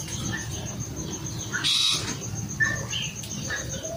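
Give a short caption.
Caged yellow-vented bulbul (trucukan) calling.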